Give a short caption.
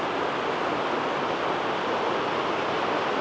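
Shallow rocky river rushing over stones and boulders in small rapids: a steady, even rush of water.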